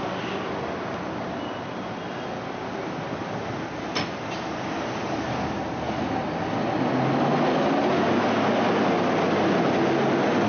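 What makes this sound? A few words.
fire engine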